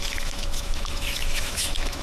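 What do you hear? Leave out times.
Light clicks and scratching of small Vanos parts and electrical tape being handled, with scattered irregular ticks and a faint steady hum.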